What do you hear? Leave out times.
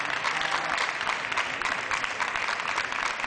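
Spectators applauding steadily: a dense, even clatter of many hands clapping.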